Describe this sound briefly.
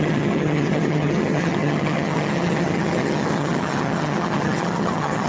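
Children's miniature ride train running along its small track.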